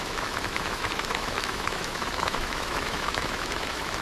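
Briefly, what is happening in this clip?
Heavy monsoon rain falling steadily, with countless small drop impacts.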